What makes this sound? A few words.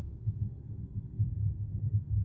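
turboprop airliner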